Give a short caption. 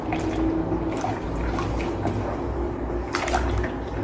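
Wooden spatula stirring a liquid gelatin mixture in a rice cooker's inner pot: wet sloshing and swirling, with scattered short knocks and scrapes of the spatula against the pot.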